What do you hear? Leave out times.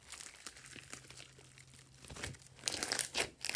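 Foam beads crunching and crackling as hands squeeze and fold them into clear slime, in a string of short crinkly bursts.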